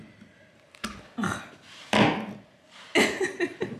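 Needle-nose pliers gripping and yanking leftover carpet staples out of a wooden subfloor, with about six sharp, irregular scrapes and clicks of metal on wood.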